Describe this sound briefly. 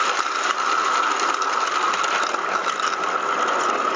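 Wheels of a Gauge 1 live-steam model train rattling and clicking along the track, heard from a camera riding in an open wagon.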